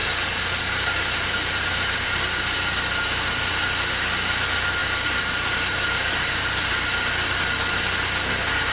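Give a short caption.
Large sawmill band saw running steadily: a high whine over a low hum.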